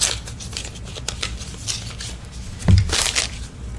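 Foil wrapper of a 1989 Upper Deck baseball card pack torn open and crinkled by hand, in irregular crackly bursts. A soft thump with more crinkling comes about three quarters of the way through.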